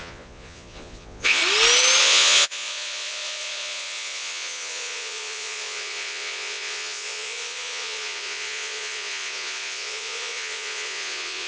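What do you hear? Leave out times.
A few knocks.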